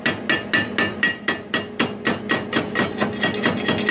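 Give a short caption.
Steel chipping hammer knocking slag off fresh 6013 stick welds on a steel angle bracket.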